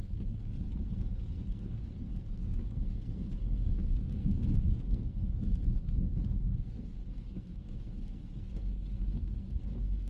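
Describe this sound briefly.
Rainy city street ambience: traffic and rain hiss over a heavy low rumble.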